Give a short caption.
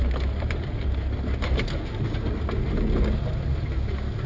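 Land Rover Defender 110 driving, heard from inside the cabin: a steady low engine and road drone with frequent sharp knocks and rattles.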